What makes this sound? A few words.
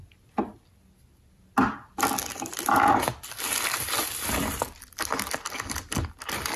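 plastic bag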